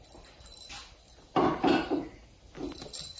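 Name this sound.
pet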